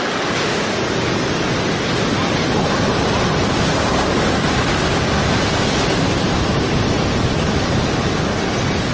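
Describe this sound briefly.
Surf breaking on a sandy beach.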